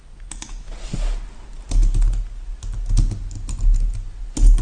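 Typing on a computer keyboard: an irregular run of keystrokes over a low steady hum.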